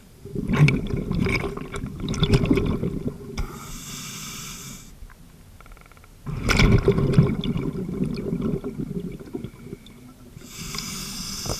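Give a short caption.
Scuba diver breathing through a regulator, heard close up from a mask-mounted microphone. Each exhale is a loud bubbling rush and each inhale a shorter hiss of air.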